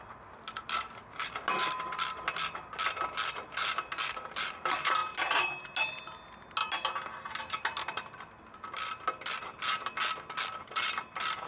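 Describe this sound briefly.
Hand ratchet wrench working bolts, clicking in runs of rapid clicks broken by short pauses, with a few louder metal clinks.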